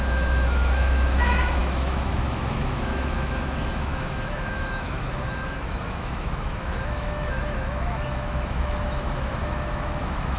Tianya, Sanya, Hainan, China - Traditional flutes in an urban mangrove pavilion
On a pavilion walkway outside a fragment of mangrove forest in Sanya city, an older couple play a traditional wind instrument to notation taped to a wall. Birds sing in the mangroves, and the occasional fish jumps in the river, while traffic rumbles and beeps past according to the traffic lights.
Recorded on Sony PCM-M10 with built-in microphones.